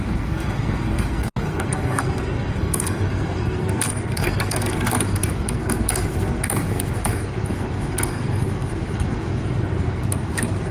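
Scattered small metallic clicks and taps as a steel cutter head is fitted onto the coiled spring cable of a drum drain cleaning machine, the clicks thickest in the middle, over a steady low background hum.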